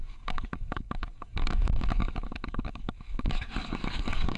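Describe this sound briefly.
Xiaomi Yi action camera strapped to a running French Bulldog's harness, jostled with each stride: a rapid, irregular stream of knocks and rattles over a low rumble.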